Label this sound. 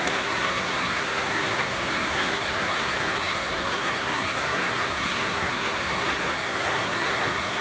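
rain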